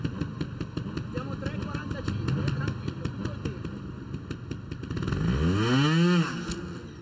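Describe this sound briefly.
Vertigo trials motorcycle engine blipped in short bursts while the bike clatters and knocks on the obstacles.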